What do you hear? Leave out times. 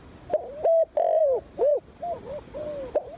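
Spotted dove cooing over and over: phrases of low coos, each note dropping in pitch.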